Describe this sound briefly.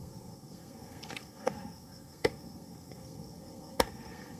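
Crickets chirping in a steady, fast high trill, with a few scattered sharp clicks of a laptop keyboard being pressed.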